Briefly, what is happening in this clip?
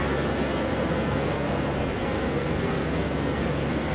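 Semi-truck idling: a steady low hum under an even rushing noise.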